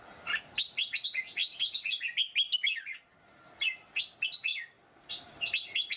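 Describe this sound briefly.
A young red-whiskered bulbul singing.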